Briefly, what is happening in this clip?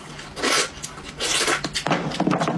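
Close-miked eating sounds of a person sucking and gnawing meat off a bone from a braised sheep's head: a few short noisy bursts.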